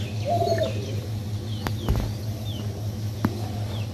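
Birds calling: a few short, flat, cooing calls among many brief high chirps from small birds. Two sharp clicks come about two and three and a half seconds in, over a steady low hum.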